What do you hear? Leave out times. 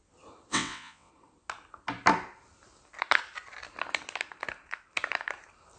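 Plastic syrup packets being torn open, squeezed and crinkled by hand, with small knocks of paper cups and wooden skewers on a table: irregular rustles, crackles and clicks.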